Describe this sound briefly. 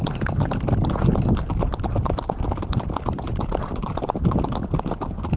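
Hoofbeats of several Icelandic horses walking and trotting in a line on a dirt and grass track, a steady fast run of clopping strikes.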